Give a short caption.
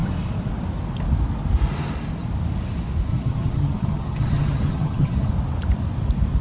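Crickets trilling steadily.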